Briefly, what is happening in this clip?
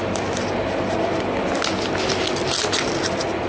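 Paper pieces being handled: a paper cutout doll and paper flaps sliding, rustling and tapping against a paper playset.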